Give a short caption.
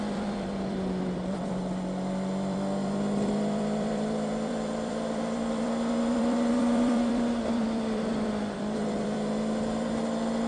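Honda CB650R's inline-four engine running under way, its revs rising and falling gently with the throttle.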